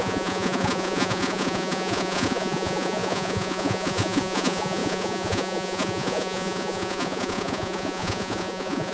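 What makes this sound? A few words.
wind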